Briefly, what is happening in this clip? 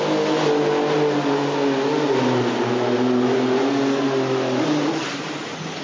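Supersport-class pulling tractor's engine running at high revs under full load as it drags the weight-transfer sled.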